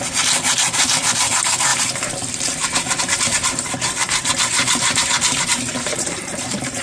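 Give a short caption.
A stiff-bristled plastic scrub brush scrubbed quickly back and forth over a live crab's shell, a fast rasping stroke pattern that comes in spells. Tap water runs and splashes into the steel sink underneath.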